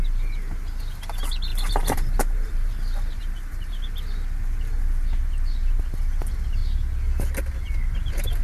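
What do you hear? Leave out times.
Young chicks peeping in quick, high, repeated trills, with a brooding hen clucking. A few sharp clicks stand out.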